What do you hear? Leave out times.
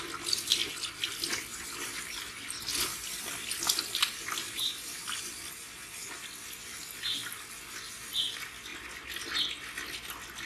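Dismantled chainsaw parts (plastic housings, metal crankcase halves and cylinder) set down one after another in a plastic tub, a fast run of clacks and knocks.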